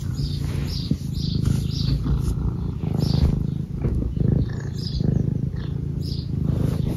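A semi-long-haired domestic tabby cat purring steadily, swelling and easing with each breath, content at being stroked.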